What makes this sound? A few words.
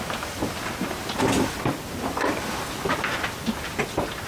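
footsteps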